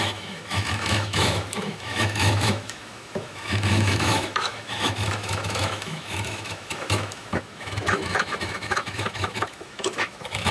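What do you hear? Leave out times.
A 1½-inch Irwin wood chisel is paring shavings off a small wooden lure body clamped in a bench vise. It makes a run of short, irregular scraping strokes with light clicks as it carves the chamfered edges round.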